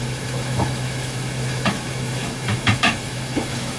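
A utensil stirring a pot of tomato gravy cooking on a gas burner, over a steady hiss. A few knocks of the utensil against the pot come through, the sharpest about three seconds in.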